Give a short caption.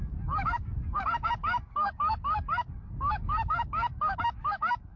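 A flock of geese honking overhead.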